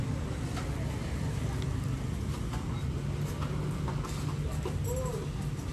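Busy market background: a steady low rumble of traffic or machinery under distant voices. A few short soft clicks and crinkles come from the plastic sleeves of a menu binder as a page is turned.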